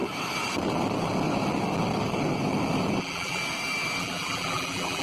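Jet engine of a jet-powered school bus running with a loud blast while flames shoot from its exhaust, dropping back suddenly about three seconds in to a quieter, steady whine.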